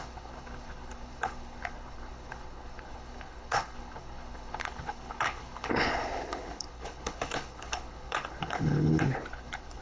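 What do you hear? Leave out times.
Scattered clicks and taps of hard plastic as a cheap LED flashlight's plastic housing is handled and taken apart by hand, with a few short louder scrapes and rustles.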